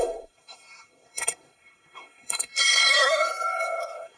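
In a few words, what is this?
metal clang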